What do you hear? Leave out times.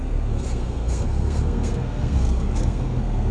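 4WD engine running low and steady, heard from inside the cab as the vehicle crawls over a rocky, water-filled track.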